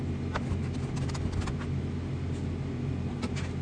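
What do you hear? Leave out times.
A steady low hum with scattered light clicks and taps.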